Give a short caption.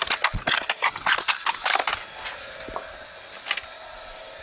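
Motor-driven pitman rod can crusher crushing a can.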